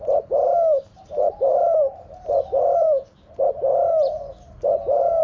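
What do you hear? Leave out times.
Spotted dove cooing.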